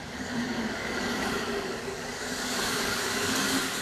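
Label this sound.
train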